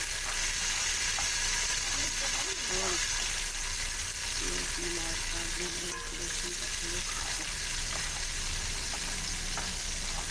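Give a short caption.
Chicken, onions, tomatoes and garlic paste sizzling steadily in hot oil in a steel pot, stirred with a steel ladle that scrapes and clicks against the pot: the masala being fried down after the tomatoes go in.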